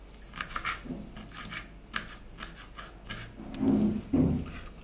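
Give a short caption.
Knife chopping fresh mint leaves on a cutting board.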